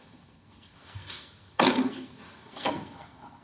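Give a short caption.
Small metal tools and parts clinking and knocking on a workbench as they are picked up and set down: several separate clinks.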